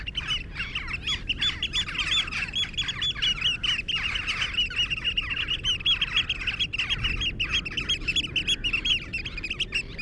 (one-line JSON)
{"title": "Budle Cottages, Bamburgh, UK - inlet soundscape ...", "date": "2019-11-02 07:06:00", "description": "inlet soundscape ... small patch of sand visited by various flocks before they disperse along the coast ... bird calls from ... jackdaw ... crow ... rook ... black-headed gull ... common gull ... curlew ... dunlin ... oystercatcher ... wren ... parabolic ... background noise ...", "latitude": "55.61", "longitude": "-1.76", "altitude": "1", "timezone": "Europe/London"}